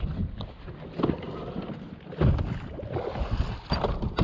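Wind buffeting the microphone on a bass boat's deck, with a few dull knocks and clatters as gear is handled. The rumble grows stronger about halfway through.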